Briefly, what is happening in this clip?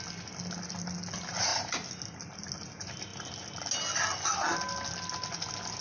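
Kofta curry gravy simmering with a soft steady sizzle in a metal kadai.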